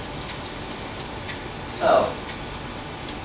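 Light, irregular clicking, a few clicks a second, over faint murmured voices. A brief, louder voice-like sound breaks in about two seconds in.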